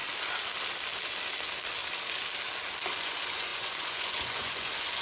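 Chopped tomatoes and onion sizzling in hot oil in a frying pan, a steady hiss with scattered small crackles.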